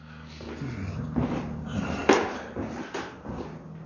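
Footsteps and light knocks on pine plank floorboards, spaced unevenly, over a steady low hum.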